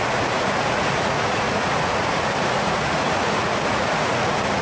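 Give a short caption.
Steady rush of river rapids, an even, unbroken hiss of flowing water.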